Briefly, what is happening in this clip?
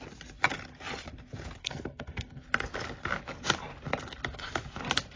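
Crinkling and rustling of polymer £10 banknotes and a clear plastic binder pocket being handled, with many small irregular clicks and taps.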